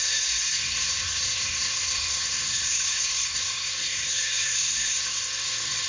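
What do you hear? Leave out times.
Podiatry electric nail drill running at a steady speed, its rotary burr grinding down thick toenails infected with fungus, a constant high whine with a gritty scraping.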